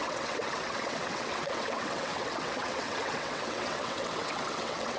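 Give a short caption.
Shallow rocky stream running and babbling.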